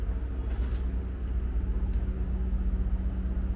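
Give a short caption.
Street ambience by a station bus rotary.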